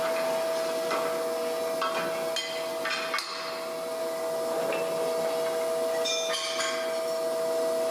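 Rectangular steel tube being slid and seated against a metal-cutting saw's vise jaw: a cluster of metallic knocks and scrapes about two to three and a half seconds in and another near six and a half seconds. A steady machine hum runs underneath.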